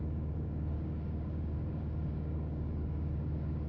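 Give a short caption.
Steady drone of a single-engine propeller light aircraft's engine and propeller at cruise, heard from inside the cabin: a deep even hum that does not change.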